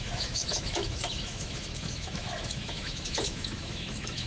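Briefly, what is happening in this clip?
A low steady rumble under scattered short, sharp calls from the birds of prey flocking overhead.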